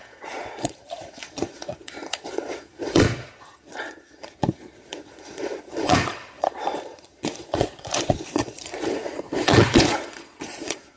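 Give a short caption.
An axe chopping wood.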